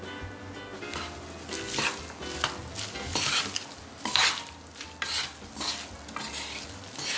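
Chopsticks and wooden spatulas tossing and stirring rice, raw young radish greens and kimchi together in a pan: wet, crackly mixing noises in irregular strokes, busiest from about a second in.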